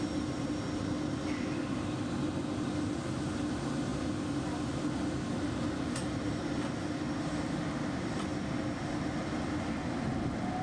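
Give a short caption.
Driverless airport metro train heard from inside the car as it pulls away and gathers speed: a steady running rumble and hum.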